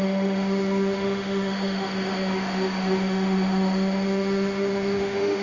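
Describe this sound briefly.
A 5-inch DeWalt random orbital sander runs steadily against the edge of a walnut board. The motor hum wavers slightly in pitch as the sander is worked along the edge.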